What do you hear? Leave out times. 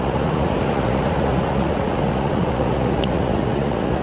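Steady, unbroken roar of rushing water, even in loudness, deep and full with no surges or lulls.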